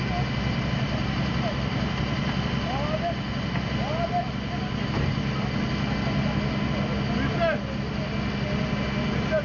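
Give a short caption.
A fire truck's engine running steadily, with indistinct voices of people around.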